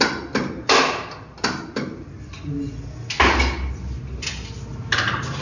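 A string of sharp, irregular knocks and taps from hand tools against a wall and the scaffold during plaster ceiling work, with a heavier thud a little past halfway, over a low steady hum.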